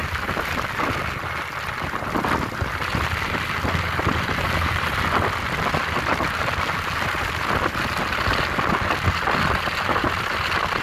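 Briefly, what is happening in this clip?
Wind rushing and buffeting over a phone microphone on a moving motor scooter, with the low steady hum of the Honda Click 125i's single-cylinder engine underneath.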